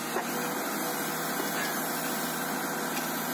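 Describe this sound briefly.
Tata Hitachi EX110 excavator's diesel engine running steadily under load with a constant hum as the machine pushes itself up onto a trailer with its bucket and tracks.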